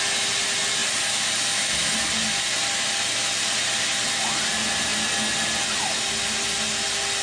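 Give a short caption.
CNC router spindle and vacuum hold-down switched on together.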